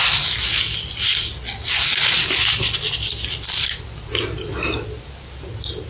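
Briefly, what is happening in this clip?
Paper tissue rustling and crinkling close to the microphone as a mouth is wiped.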